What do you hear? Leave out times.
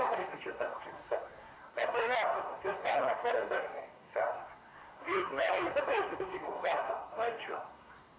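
Speech: a man talking continuously over a telephone line.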